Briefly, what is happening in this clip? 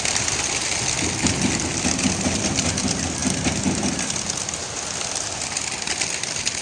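A large flock of racing pigeons bursting out of a transport truck's crates and taking off together, many wings flapping at once in a steady rushing whir that starts suddenly.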